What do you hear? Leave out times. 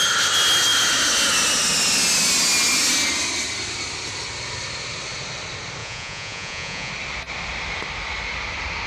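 Boeing 707 four-engine jet flying low on approach, a steady engine whine with high thin tones.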